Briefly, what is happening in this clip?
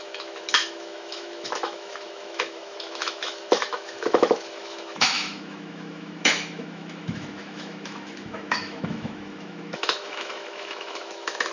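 Irregular sharp clicks and knocks of a screwdriver working the screws of a Nespresso machine's metal side panel and of the panel and plastic housing being handled as the machine is taken apart, over a faint steady hum.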